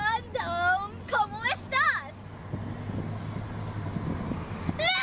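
A girl's high-pitched wordless vocalizing, in short bursts during the first two seconds and again near the end. In the pause between, the steady low hum of the car cabin's road noise.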